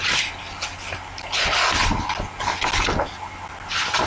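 Rustling and handling noises from a picture book being moved about close to the microphone, in four short bursts.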